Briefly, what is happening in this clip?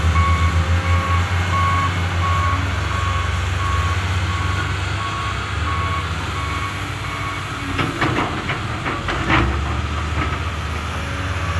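Diesel engines of a John Deere 624J wheel loader and a hydraulic excavator running and revving.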